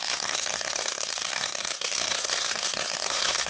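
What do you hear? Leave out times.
Snow Cone Jr. consumer firework fountains crackling.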